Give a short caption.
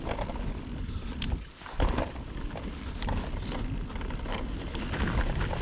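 Mountain bike riding down a dirt trail: heavy wind noise rumbling on the microphone, tyres on the dirt, and frequent knocks and rattles from the bike over bumps.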